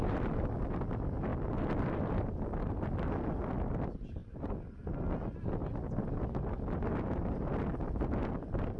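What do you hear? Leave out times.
Wind buffeting the microphone on an open boat.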